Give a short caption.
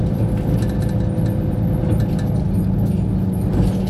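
Volvo 8700 coach's diesel engine idling steadily, heard from inside the passenger cabin as a low rumble with a steady hum, with faint clicks and rattles.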